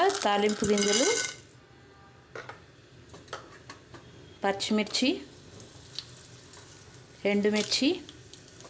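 Tempering ingredients (chana dal, cumin, green and dried red chillies) dropped into hot oil in a nonstick frying pan. There are light clicks and a brief sizzle near the start, then a faint sizzle.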